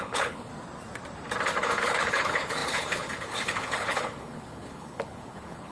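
A cordless drill driving the Crawler scaffold mover's gear-reduction drive. The trigger is blipped twice briefly, then the drill runs for about three seconds with a dense, rapid mechanical rattle, followed by a single click near the end.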